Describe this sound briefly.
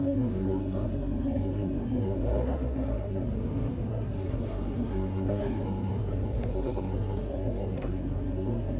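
Motorcycle engine idling steadily with two brief throttle blips.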